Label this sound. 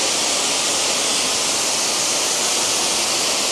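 pressure washer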